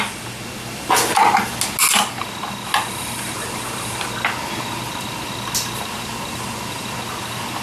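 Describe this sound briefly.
Light metallic clinks and ticks of a small 5/16 wrench working a Chicago-style screw on a Hi-Point 995 carbine's receiver shroud.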